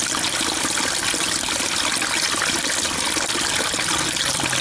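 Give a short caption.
Running water trickling and splashing steadily in a fish pond.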